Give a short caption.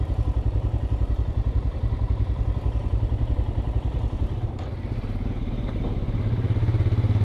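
Motorcycle engine running at low speed over a rough, rocky track, heard from a helmet-mounted camera.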